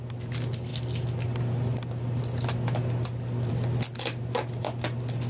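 Tape being peeled off a plastic container lid, a run of crackles and sharp clicks as the plastic is worked open.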